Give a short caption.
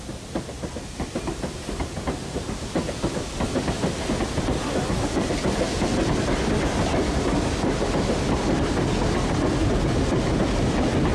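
Passenger coaches rolling past, wheels clattering on the rails. After a cut.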